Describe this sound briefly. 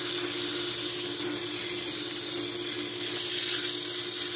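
Wood lathe turning a spalted beech bowl, a steady motor hum under a loud rushing hiss of a tool working the spinning wood.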